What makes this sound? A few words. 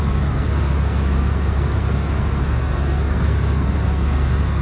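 hum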